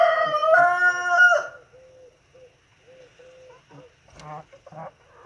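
A rooster crowing once, loud, for about one and a half seconds in two connected parts; then faint scattered clicks and rustles.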